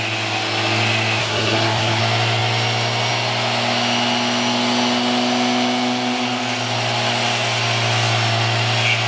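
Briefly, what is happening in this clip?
Dremel-type rotary tool running steadily with a diamond burr grinding into wet Welsh slate: a motor hum under a gritty grinding hiss.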